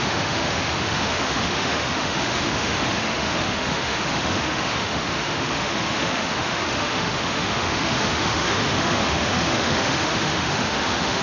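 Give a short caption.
Turbulent floodwater in a flash-flooded creek, a loud steady rush of rapids and standing waves.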